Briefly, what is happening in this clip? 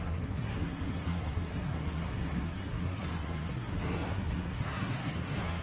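Freight train of open coal wagons rolling past at speed. A steady low rumble of wheels on rail.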